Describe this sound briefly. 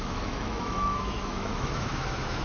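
Busy city street traffic: engines and tyres of queued and passing cars and a large public-transport vehicle.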